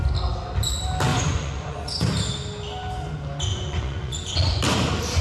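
Volleyball play in a large gym hall: a volleyball struck several times by hands and arms, sharp contacts ringing briefly in the hall. Sneakers squeak on the hardwood court between the hits.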